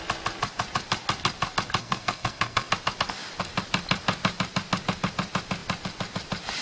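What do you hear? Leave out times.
Cotton swab dabbing rapidly on matte card stock.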